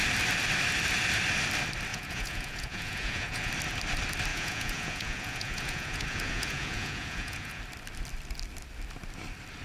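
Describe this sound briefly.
Snowboard sliding and carving over snow with wind rushing over the microphone.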